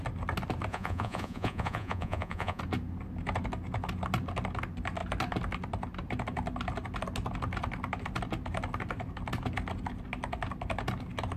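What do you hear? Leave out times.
Xenics StormX K2 membrane gaming keyboard being typed on quickly with both hands, close to the microphone.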